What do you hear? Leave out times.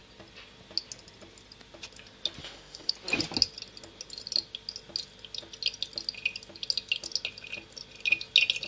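Distillate from a distillation column dripping and trickling through a plastic fraction-collector funnel into a glass jar.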